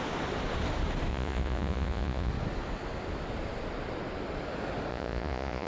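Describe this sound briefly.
Ocean surf breaking on a sandy beach, a steady wash of noise, with wind buffeting the microphone.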